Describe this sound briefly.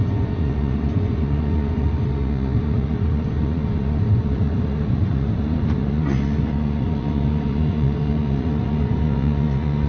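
Inside the cabin of an Airbus A380 climbing after takeoff, its Rolls-Royce Trent 900 engines run at climb thrust. They make a steady, deep roar of engine and airflow noise with a constant hum above it.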